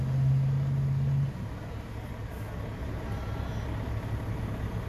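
Allis-Chalmers 180 tractor engine running hard at a steady pitch under load, then dropping off suddenly about one and a half seconds in to a quieter, lower steady run.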